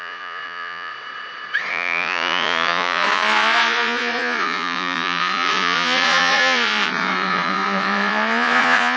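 DJI F550 hexacopter's six brushless motors and propellers running, heard from the camera mounted on its frame: a steady whine that jumps in level and rises in pitch about one and a half seconds in as it throttles up and lifts off, then wavers up and down as it climbs.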